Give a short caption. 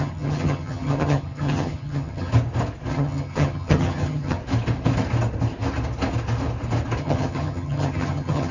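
Front-loading washing machine in its wash phase: the drum turns with a steady low motor hum while wet laundry tumbles and water sloshes, with irregular soft thuds and splashes.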